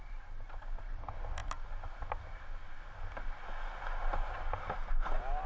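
Skis scraping and sliding over packed snow while skiing down a chairlift unload ramp, with wind buffeting the helmet camera's microphone and scattered sharp clicks from skis and poles knocking.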